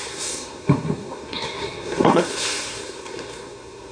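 Tiny sugar nonpareil sprinkles poured from a small container, hissing and scattering onto a cookie and a plastic tray, with a few light clicks; the loudest click comes just after two seconds.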